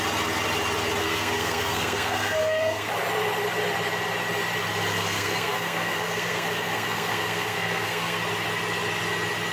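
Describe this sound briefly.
Excavator diesel engines running steadily under load as they haul a fishing boat up the slipway.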